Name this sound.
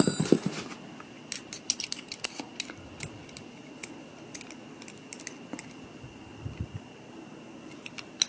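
air rifle parts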